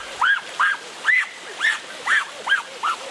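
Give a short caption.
An animal yelping rapidly.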